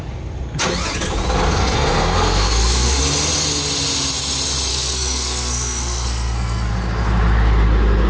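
Airman portable air compressor's diesel engine starting about half a second in and settling into a steady run, getting a little louder from about seven and a half seconds in. It is being run to test its engine speed after the speed adjuster was turned two turns to clear a low engine RPM fault.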